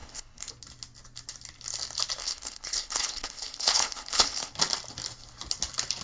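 Silver foil wrapper of a 2014 Bowman Chrome football card pack crinkling and tearing as it is ripped open by hand: a rapid, dense crackle, loudest in the middle, that stops about a second before the end.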